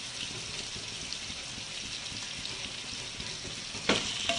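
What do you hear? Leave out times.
Sliced onions sizzling steadily in hot oil in a nonstick frying pan as they soften and turn light pink.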